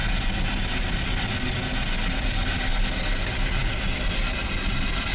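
Steady hiss with a low rumble underneath, unchanging and without distinct events.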